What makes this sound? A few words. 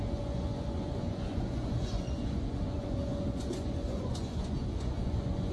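processing machinery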